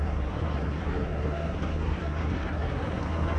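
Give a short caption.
ARO off-road vehicle's engine running steadily while it drives along the beach, a low hum under heavy rushing wind noise.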